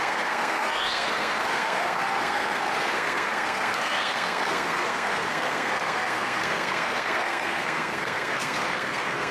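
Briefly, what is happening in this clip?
Theatre audience applauding.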